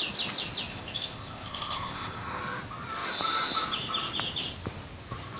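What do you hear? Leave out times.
Cockatiel calling.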